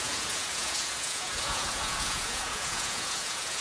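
Steady rain falling on wet pavement, an even hiss of drops hitting the ground.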